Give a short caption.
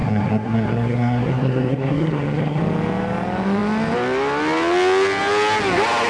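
Suzuki GSX-R750 inline-four engine running under way, its note rising and falling with throttle and gear changes.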